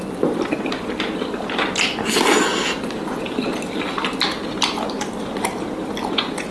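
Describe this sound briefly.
Close-miked eating sounds: a person chewing and biting black-skinned chicken.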